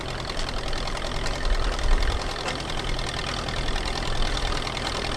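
Ferguson TE20 tractor's four-cylinder engine, running on TVO, working steadily under load while pulling a two-furrow plough.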